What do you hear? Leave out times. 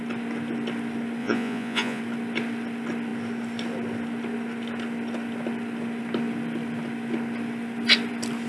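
A person chewing a mouthful of chicken burger, with a few scattered soft mouth clicks.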